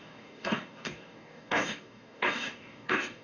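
Chef's knife chopping onion on a wooden cutting board: about six separate, irregularly spaced knocks of the blade against the board.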